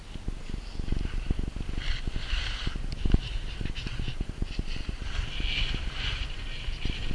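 Wind buffeting the camera microphone during a ski descent, with an uneven low rumble, over the scraping hiss of skis running on packed snow, which swells a couple of times.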